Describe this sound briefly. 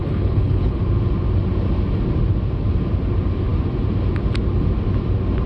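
Steady low rumble of a car driving at highway speed, heard inside the cabin: road and tyre noise with the engine, and a few faint ticks.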